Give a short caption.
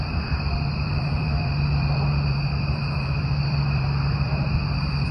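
Steady chorus of night insects at dusk, two high unbroken pitches over a low hum.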